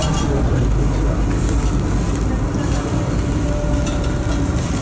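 Slices of beef sizzling on the hot wire grate of a tabletop gas yakiniku grill, a steady hiss of fat cooking as they are laid down with metal tongs.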